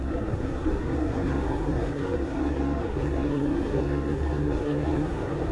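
TVS Apache RR310's single-cylinder engine running at a steady cruising speed, with wind noise on the microphone.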